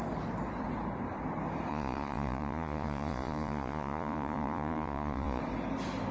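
Steady street traffic noise: a continuous low rumble of vehicle engines with no distinct events.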